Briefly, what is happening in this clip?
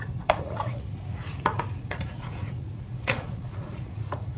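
Spatula scraping and tapping in a hot skillet, irregular clinks as ground meat is stirred and broken up while it browns.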